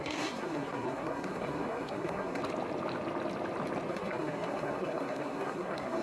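Pot of beef paprikash with potatoes simmering, a faint steady bubbling with fine ticking pops, and one short louder noise just under half a second in.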